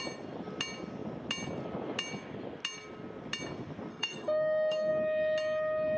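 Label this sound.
train horn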